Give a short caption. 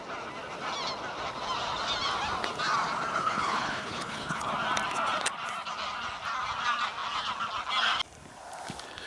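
A large flock of geese flying overhead, many birds honking at once.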